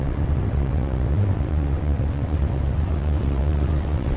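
Steady wind rumble on the microphone over the broad rush of surf on an open beach.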